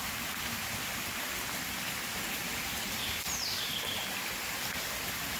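Woodland ambience: a steady low rumble and hiss. A few sharp clicks come in the second half, and one short bird call, a quick falling whistle, comes about halfway through.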